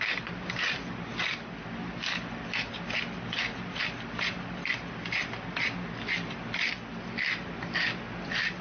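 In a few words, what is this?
pepper mill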